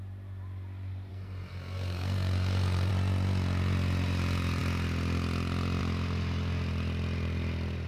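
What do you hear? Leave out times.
ATV (quad bike) towing a small two-wheeled trailer driving past.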